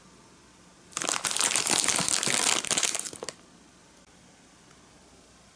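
Plastic snack-kit bag crinkling as it is handled and turned over in the hands, starting about half a second in and lasting about two and a half seconds.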